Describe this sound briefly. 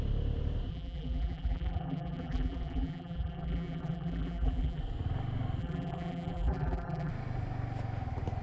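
Yamaha R15's 155 cc single-cylinder engine running steadily as the motorcycle rides slowly over a rough dirt trail.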